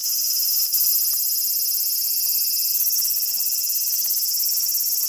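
Japanese cicada singing at close range: a loud, steady, high-pitched buzzing drone with a fine, rapid pulse.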